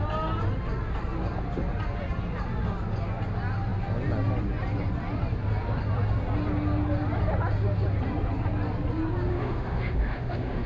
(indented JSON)
{
  "title": "Gongyuan Rd., Luodong Township - Night Market",
  "date": "2014-07-27 19:45:00",
  "description": "walking in the Street, walking in the Night Market, Traffic Sound, Various shops voices, Tourist",
  "latitude": "24.68",
  "longitude": "121.77",
  "altitude": "13",
  "timezone": "Asia/Taipei"
}